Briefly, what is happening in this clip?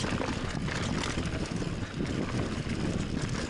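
Mountain bike ridden along a dirt forest trail: tyres on dirt and the bike clattering over bumps, with wind on the microphone.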